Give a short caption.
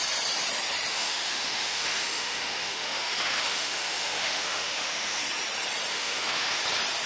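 Plasma cutting torch on a portable CNC gantry cutting steel plate: a steady hiss of the arc and air jet with frequent irregular crackles.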